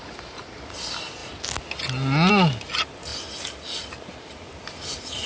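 A man's drawn-out "mmm" of enjoyment while eating, about one and a half seconds in, its pitch rising then falling. A sharp click comes just before it, and faint scraping noises run underneath.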